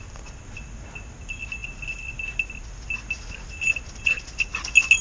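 A spaniel's collar bell jingling irregularly as the dog runs, faint at first and growing louder and more frequent from about one and a half seconds in as it comes closer, over light rustling of dry leaves underfoot.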